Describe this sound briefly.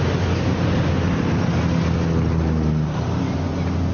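Road traffic passing close by: bus, car and motorcycle engines with tyre noise in a steady, loud rush.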